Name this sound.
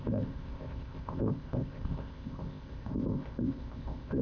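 water lapping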